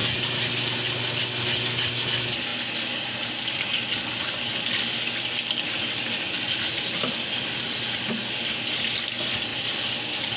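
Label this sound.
kitchen faucet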